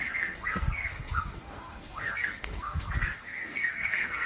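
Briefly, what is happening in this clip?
Birds chirping.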